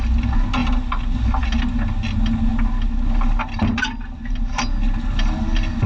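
Jeep Comanche pickup heard from inside the cab on an off-road trail: steady low engine rumble, with scattered knocks and rattles as the truck moves over rough ground.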